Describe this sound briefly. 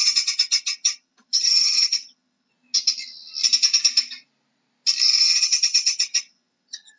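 Helmeted guineafowl calling.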